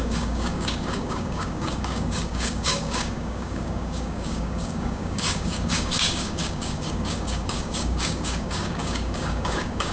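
Paintbrush bristles stroking back and forth across stretched canvas in quick, short, repeated strokes, blending wet acrylic paint softly downward. One stroke a little past halfway is slightly louder.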